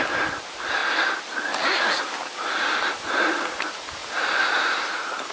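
A person breathing heavily while walking, close to the microphone: a run of hissing breaths, about one a second.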